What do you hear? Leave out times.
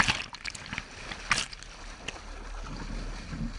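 Water rushing and splashing against a sailboat's hull under way, heard close at the waterline, with a steady wash broken by sharp slaps of spray.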